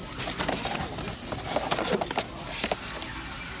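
Store background with faint distant voices, and a few light clicks and knocks as boxed action figures are handled on the shelf.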